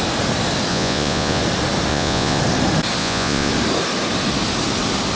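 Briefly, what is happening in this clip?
Steady rushing noise of jet aircraft at an airfield, with no distinct events.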